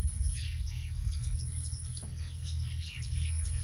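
Small birds chirping in many short, quick notes, with a high thin buzz that comes and goes every second or two, over a steady low rumble.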